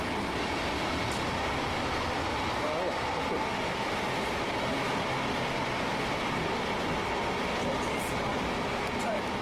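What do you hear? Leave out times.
Cabin noise of an n-Wagen passenger coach under way: the steady rumble and rolling of wheels on the track, with a faint steady whine.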